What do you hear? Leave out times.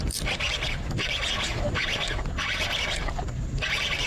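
Wind rumbling on the microphone.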